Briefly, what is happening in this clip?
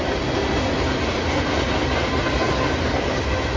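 Freight train cars rolling past across a railway overpass.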